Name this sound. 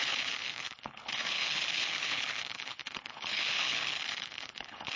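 roman candle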